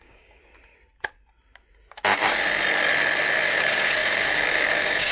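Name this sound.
angle grinder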